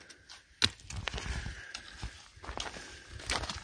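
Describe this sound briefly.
Loose rocks and gravel shifting, scraping and crunching as a gloved hand picks through rubble and brush for rock samples.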